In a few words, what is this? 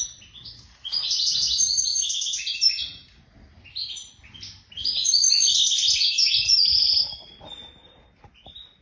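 songbird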